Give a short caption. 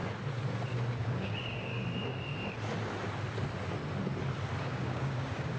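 Wind buffeting the microphone over small surf washing in, with the drone of distant racing personal watercraft (jet skis) out on the water.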